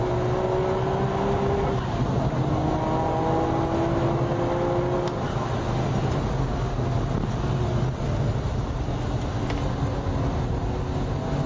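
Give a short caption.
Nissan GT-R cars running hard on a track.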